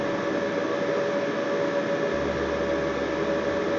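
A small electric fan running steadily: an even hiss with a steady whining tone.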